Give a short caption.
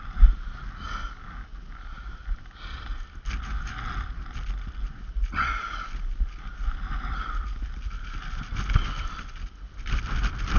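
Strong gusting wind buffeting the microphone in a snowstorm, a deep rumble under a rushing hiss.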